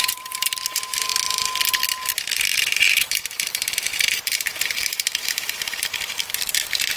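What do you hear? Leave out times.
Screwdriver backing the stand's mounting screws out of the TV's metal back panel: a dense, irregular run of small metallic clicks and rattles.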